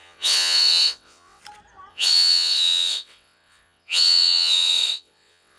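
A person whistling three long, breathy, high whistles, each about a second long with short gaps between. This is a pigeon keeper's whistle to send his pigeons up flying.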